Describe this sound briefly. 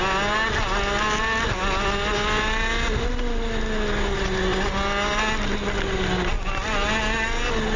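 KZ gearbox kart's 125 cc single-cylinder two-stroke engine at racing speed, heard close up from on board, its pitch climbing and dropping over and over as it accelerates out of corners and slows into them.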